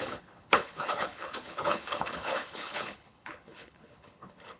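Brown kraft packing paper rustling and a cardboard mailer box being handled, with a sharp knock under a second in; the rustling dies down after about three seconds.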